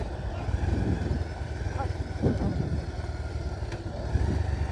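Steady low rumble of a road vehicle in motion.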